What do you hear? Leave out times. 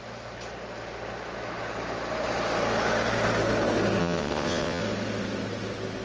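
A motor vehicle passing by.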